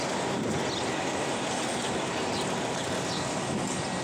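Steady city street noise, an even wash of traffic sound with no single source standing out.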